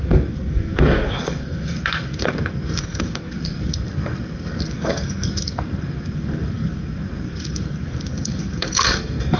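Handling noise from unpacking a motor controller and its wiring from a foam-lined cardboard box: a few sharp knocks and clicks, the loudest about half a second in and another pair near the end, with soft rustling between.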